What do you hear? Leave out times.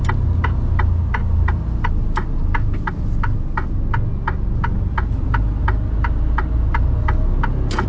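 Mercedes Actros truck's diesel engine and road rumble heard from inside the cab.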